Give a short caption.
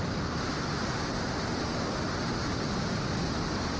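Aviat Husky light aircraft's piston engine and propeller running in a steady drone through the takeoff roll and climb, heard from a camera mounted on the aircraft.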